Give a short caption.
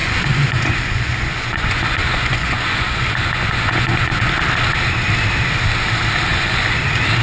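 Skis sliding over packed snow on a downhill run: a steady rushing hiss.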